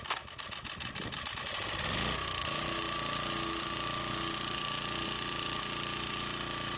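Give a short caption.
Ironton 1800 W gasoline portable generator starting for the first time: a few clicks as its controls are worked.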